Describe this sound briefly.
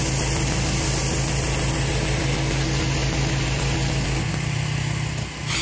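Engine-driven pressure washer running steadily, with the hiss of high-pressure water spray on concrete.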